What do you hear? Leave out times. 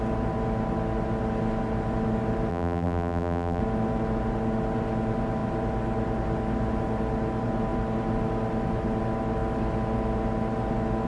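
Steady machine hum: a drone of several constant tones over an even hiss, with no change in pitch or level.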